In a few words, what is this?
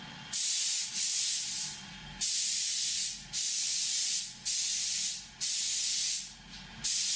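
spray gun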